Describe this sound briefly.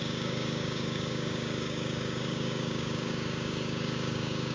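Small petrol-engine water pump running steadily at a constant speed, pumping water through a hose to hand-drill a bore well.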